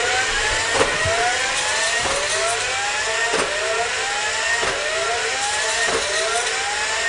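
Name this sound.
toy motor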